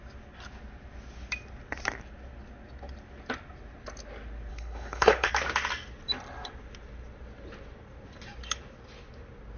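Small metallic clicks and clinks of hands handling the oil pump on a Juki DU-1181N industrial sewing machine, with a brief cluster of louder rattling about five seconds in.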